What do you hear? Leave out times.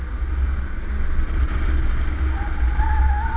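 Yokohama touring tires on a stock 2001 Cadillac Seville squealing briefly in the corners of an autocross course, several times.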